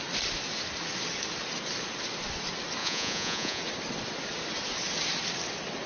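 Grass and reed stems rustling close by as they are pushed aside, over a steady outdoor hiss, with a few sharp crackles of stems snapping or brushing.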